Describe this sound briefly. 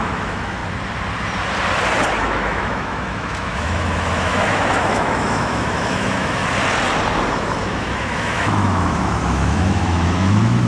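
Cars pulling out one after another and accelerating away.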